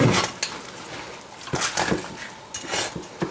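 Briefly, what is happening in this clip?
Irregular sharp knocks and scrapes as a French billhook cuts into a raw, partly frozen whole chicken on a plastic cutting board, with the bird being handled and turned between strokes.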